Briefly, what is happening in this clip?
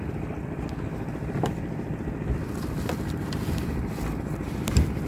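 Steady low rumble of wind on the microphone out over open water, with a couple of faint clicks.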